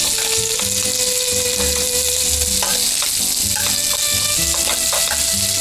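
Shrimp sizzling in butter in a stainless steel skillet, a steady frying hiss, with scattered sharp clicks of metal tongs against the pan as the shrimp are turned.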